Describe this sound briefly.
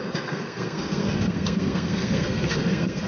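Class 37 diesel locomotive's English Electric V12 engine working hard as the train pulls away.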